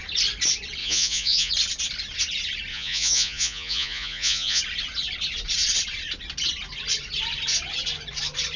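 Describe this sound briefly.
Budgerigar warbling: a continuous, rapid chatter of high chirps and clicks.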